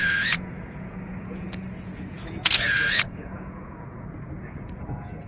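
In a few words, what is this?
camera shutter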